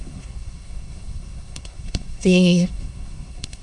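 A few faint, scattered computer mouse clicks over near-silent room tone, made while placing copied blocks in a CAD drawing. A short voiced sound, like a brief 'um', comes about two and a half seconds in.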